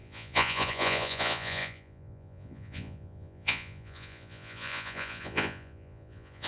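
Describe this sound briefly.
A cocktail is strained from a copper shaker through a fine-mesh strainer into a glass of ice, with liquid pouring and dripping. Sharp clinks of glass and metal come through.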